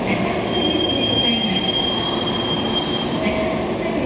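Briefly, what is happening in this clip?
Nankai 8300 series electric train rolling in and slowing to a stop alongside the platform.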